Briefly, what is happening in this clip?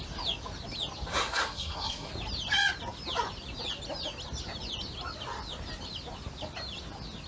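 A flock of young chickens (chicks) peeping in a dense, continuous chorus of short high chirps while they peck at feed.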